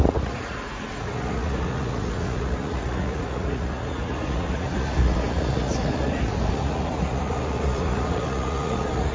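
2014 Thermal Zone split-system air-conditioning condensers running: the condenser fan blowing with a steady hum from the compressor, on units with plugged coils that are frozen up. A brief low thump at the start.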